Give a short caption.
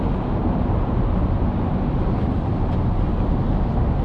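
Steady low rumble of city street traffic, with no single vehicle or event standing out.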